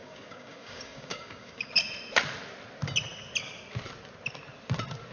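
Badminton rally: rackets striking the shuttlecock in a quick, irregular series of sharp cracks starting about a second in, with players' shoes squeaking on the court floor between hits.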